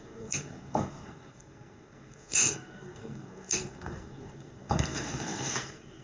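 Kitchen scissors snipping through soft dough pieces, the blades clicking shut five times; the sharpest snip comes about two and a half seconds in. A short scraping rustle follows near the end.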